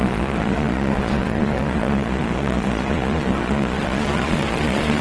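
Steady low engine hum heard on board a ship at sea, with wind on the microphone and sea wash over it.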